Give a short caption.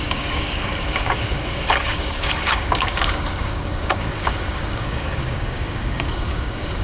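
Steady low wind and water rumble around a small fishing boat on open water.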